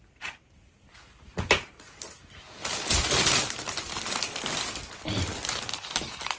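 Packaging being crinkled and handled: a few short sharp rustles, then steady crinkling from about two and a half seconds in that fades near the end.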